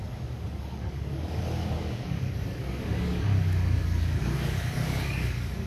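Low rumble of a passing motor vehicle, swelling to its loudest about three and a half seconds in and then fading.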